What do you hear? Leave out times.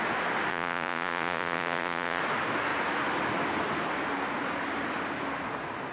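Road traffic noise.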